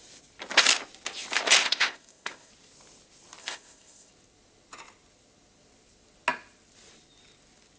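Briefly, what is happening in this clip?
Paper notebook being handled and its pages turned on a desk.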